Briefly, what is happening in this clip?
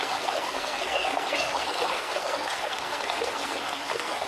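Shallow stream running over rocks, a steady rush of water.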